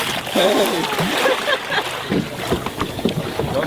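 Gray whale blowing at the surface beside the boat: a short, loud breathy exhale at the start, followed by wordless excited voices of people.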